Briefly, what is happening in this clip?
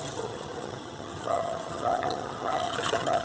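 Crumbled dry leaves rustling and ticking as they are dropped by hand into a cardboard milk carton, with a few sharp clicks. Short pitched sounds come and go in the background.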